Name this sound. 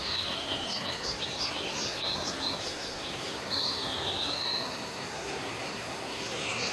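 bird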